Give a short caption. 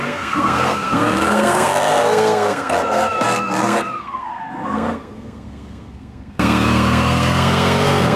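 Powerful car engines revving hard during donuts and a burnout, the engine pitch sweeping up and down over and over, with tyres squealing against the asphalt.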